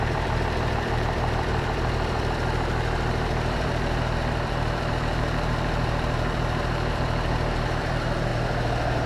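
MMZ D-260.4S2 six-cylinder turbo diesel of an MTZ-2022.3 tractor idling steadily, running freshly after an engine repair.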